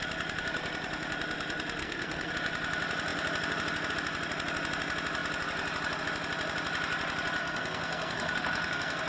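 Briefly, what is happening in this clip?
Kubota RT120 single-cylinder diesel engine of a two-wheel power tiller running steadily at working speed, under load as it hauls a trailer of rice sacks through deep mud.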